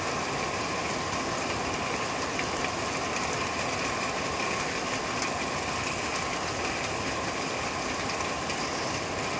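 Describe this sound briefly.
Steady rain falling on a corrugated metal roof: a dense, even patter of drops on the sheet metal, never letting up.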